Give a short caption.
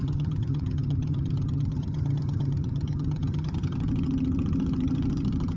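Motorcycle engine running steadily, its pitch rising and falling slightly a few times.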